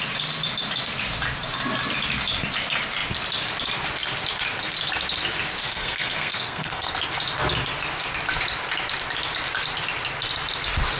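Lauki kofta balls of grated bottle gourd and besan deep-frying in hot oil in a kadai: a steady sizzle, thick with tiny crackles and pops.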